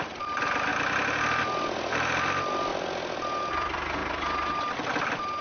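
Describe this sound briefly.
A vehicle's reversing alarm beeps steadily, one repeated tone, over a running engine.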